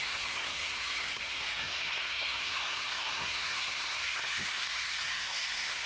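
Whole fish deep-frying in hot oil in a cast iron skillet: a loud, steady sizzle with a few small pops.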